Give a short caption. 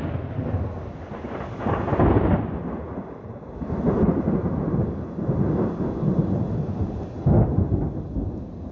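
Thunder.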